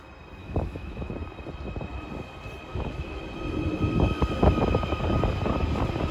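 Merseyrail Class 777 electric multiple unit pulling out along a station platform, with a steady electric whine and the clicking of its wheels on the track. It grows louder about halfway through as the carriages roll past.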